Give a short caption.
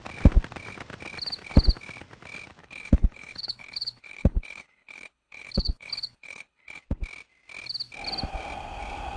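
Night chorus of frogs croaking and insects chirping in a steady, regular rhythm.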